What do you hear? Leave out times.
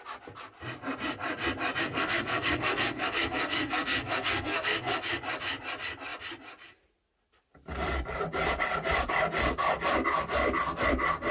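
A flat metal file rasping over the edge of a wooden guitar body, shaping the arm-carve bevel by hand: runs of quick back-and-forth strokes broken by several short pauses.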